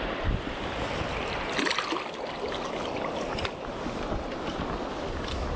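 Wind buffeting the microphone over choppy lake water lapping close by, with a couple of short clicks about one and a half and three and a half seconds in.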